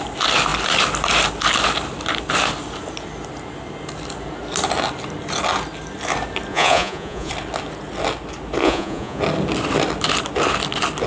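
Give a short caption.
Close-up crunching and chewing of banslochan pieces, a mix of soft wetted small pieces and dry big ones.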